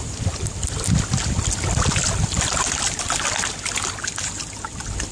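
Small waves lapping and splashing against a stony lake shore, a run of irregular little splashes and crackles that thins out near the end, with wind rumbling on the microphone at the start.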